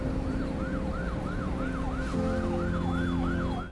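Emergency-vehicle siren in a fast yelp, its pitch rising and falling about three times a second, over a steady low rumble. It cuts off suddenly at the end.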